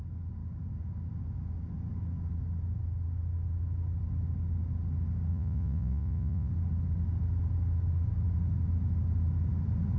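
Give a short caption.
Cabin noise of a Dash 8 Q400 turboprop in flight: its Pratt & Whitney PW150A engines and six-bladed propellers make a steady deep drone.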